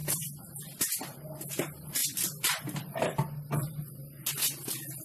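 Wood fire in a slotted log (Swedish torch) crackling, with about ten irregular sharp pops and snaps over a low steady hum.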